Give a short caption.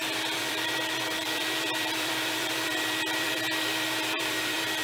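Vacuum cleaner running steadily as its hose nozzle sucks hair clippings off a sink: an even rush of air with a constant high whine.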